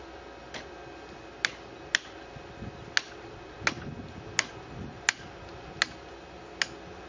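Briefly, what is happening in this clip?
Hammer blows on the seized, freshly torch-heated pulley and clutch hub of an air conditioning compressor held in a vise, driving to free it.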